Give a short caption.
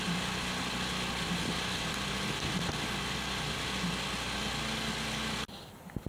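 Portable generator engine running steadily, charging the batteries, a constant hum with a faint repeating tick.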